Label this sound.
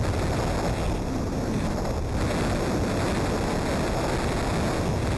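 wind noise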